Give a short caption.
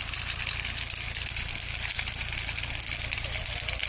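New Holland 82-86 tractor's diesel engine running close.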